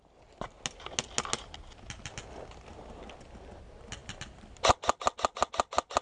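Airsoft gun firing in rapid bursts of sharp shots, about seven a second: one burst ends just after the start, a few single shots follow, and a burst of about a dozen shots comes near the end.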